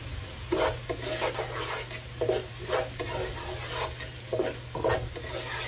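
Slotted spatula stirring and scraping chopped onion, garlic and ginger through hot oil in a nonstick wok, about two strokes a second starting about half a second in, over a faint sizzle of frying.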